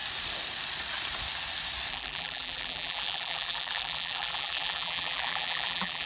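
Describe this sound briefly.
Chopped vegetables frying and sizzling in an aluminium pot on a portable gas stove, a steady hiss throughout.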